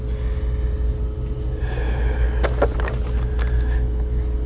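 Steady low hum of the store's background, with a few short clicks a little past halfway.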